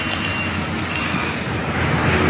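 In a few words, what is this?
ambient noise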